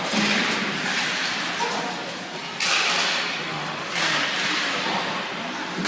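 Ice hockey play echoing around an indoor rink: skate blades scraping the ice and sticks and puck knocking, with four sudden louder scrapes or hits.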